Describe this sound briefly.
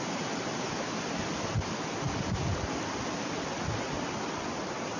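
Steady rushing of a shallow river over a stony bed, an even hiss.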